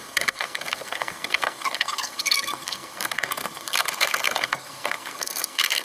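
Irregular light clicks, taps and rattles of hand tools and metal hardware being worked while refitting a pop-up camper's lift crank mechanism.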